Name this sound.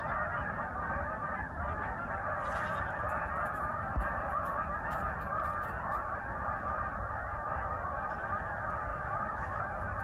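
geese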